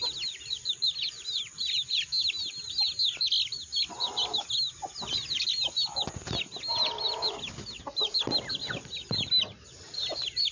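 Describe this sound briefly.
A flock of white Heavy Buff chicks peeping nonstop, many short, falling, high-pitched cheeps overlapping.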